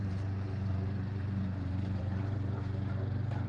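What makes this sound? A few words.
lawn mower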